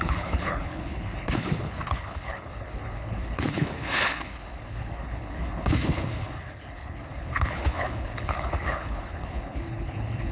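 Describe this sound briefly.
Aerial fireworks display.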